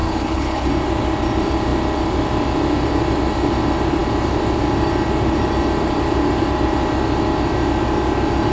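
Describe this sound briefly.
An airbrush air compressor and a heater running together as a steady machine drone with several steady tones.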